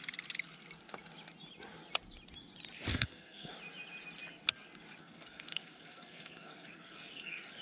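Birds calling: a fast chirping trill at the start and a few descending whistled notes near the end. About two and a half seconds in there is a short, louder rushing noise, and there are a couple of sharp clicks.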